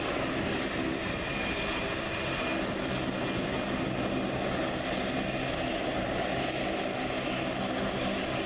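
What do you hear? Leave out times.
Airbus A320neo's turbofan engines running steadily at low power, a low hum under a high whine.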